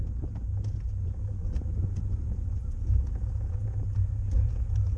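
Wind buffeting the camera's microphone: a loud, steady low rumble, with faint scattered clicks over it.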